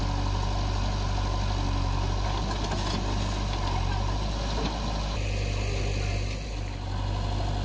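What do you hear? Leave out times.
Diesel engines running steadily: a JCB 3DX backhoe loader's engine working its backhoe arm.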